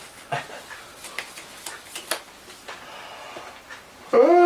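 Playing cards being handled on a table mat, with faint scattered clicks and rustles. About three and a half seconds in comes a loud, long wail held on one steady pitch for just over a second.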